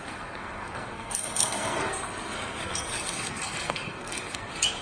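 Moulding sand being spread by hand and levelled off across the top of an aluminium moulding flask with a wooden strike-off bar: soft scraping and rustling of sand, with scattered light clinks and ticks.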